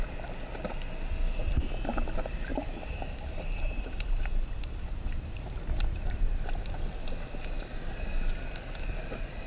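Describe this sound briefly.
Underwater sound through a GoPro's waterproof housing on a coral reef.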